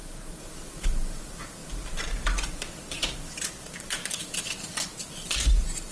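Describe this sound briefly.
Small, irregular clicks and taps of laptop RAM sticks being handled: the old memory module is released from its spring-clip slot and lifted out, and a new one is fitted into the slot.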